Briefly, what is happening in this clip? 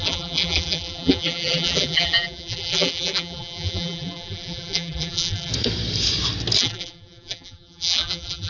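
Hands working a BMW E39 radiator hose connection and its wire retaining clip: scattered clicks and ticks of plastic and metal, with light scraping and rustling.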